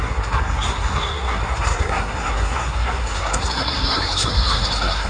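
Dog sounds from the playing dogs, small sounds repeating about three times a second over a steady low rumble. A short, rapid high trill comes in about three and a half seconds in.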